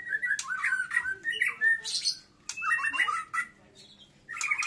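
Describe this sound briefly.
White-rumped shama (murai batu) singing hard in fighting mode.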